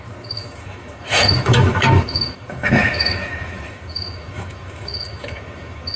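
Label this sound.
cricket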